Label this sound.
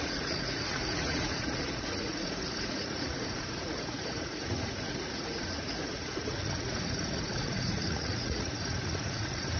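shade net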